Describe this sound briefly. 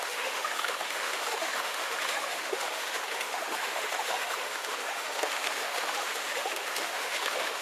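Stream water flowing steadily over stones, a continuous even rushing and splashing.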